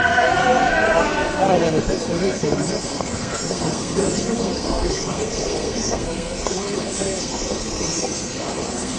Istiklal Street, Istanbul, Turkey - Istiklal sound walk
sounds of starlings and the azan